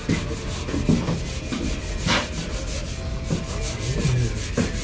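Painted steel cabin roof of a narrowboat being rubbed down by hand with a sanding pad, in irregular scrubbing strokes, one stronger about two seconds in. This is keying the existing paint as prep for a repaint.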